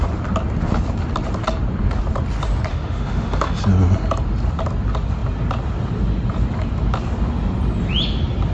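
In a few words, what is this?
outdoor ambience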